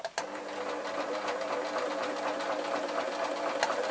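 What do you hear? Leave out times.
Singer sewing machine stitching a seam through thin sock fabric, running steadily.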